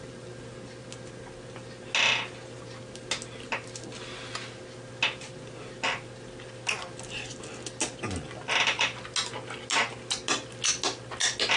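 Close-up eating sounds: a short wet squish about two seconds in as food is pulled apart by hand, then scattered clicks. From about eight seconds on these grow into a quick run of lip-smacking and chewing clicks.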